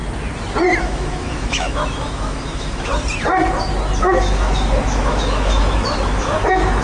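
Short, sharp animal calls, five of them, the later ones coming in pairs, over rapid faint high chirping.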